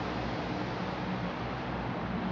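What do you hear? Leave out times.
Steady whirring hiss of wall-mounted electric fans in a large stone hall, with a faint steady low hum underneath.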